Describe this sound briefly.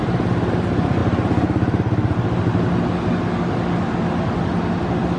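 Small petrol generator engine droning steadily at constant speed, a loud low hum that holds the same pitch throughout.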